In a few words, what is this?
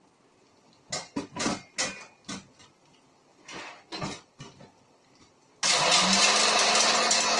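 mixer grinder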